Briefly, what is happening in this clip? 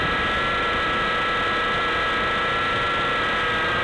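Align T-Rex 600 radio-controlled helicopter in flight, heard from a camera mounted on the airframe: a loud, steady whine from its drivetrain and rotors, with several high tones that waver slightly as the power changes, over a noisy rush.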